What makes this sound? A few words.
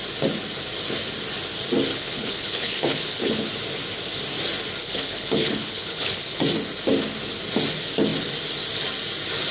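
stir-frying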